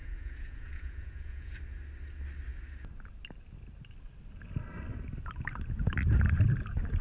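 A low steady rumble on an open boat, then from about three seconds in the muffled sound of a camera underwater: water gurgling and bubbling with scattered clicks, and a louder low rumble near the end.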